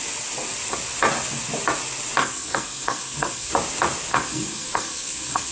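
Chef's knife chopping on a bamboo cutting board: a run of about a dozen sharp knocks of the blade on the wood, two to three a second, starting about a second in and stopping shortly before the end.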